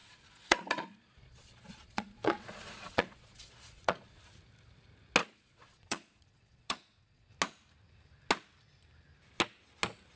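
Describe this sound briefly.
A machete chopping green bamboo against a wooden log.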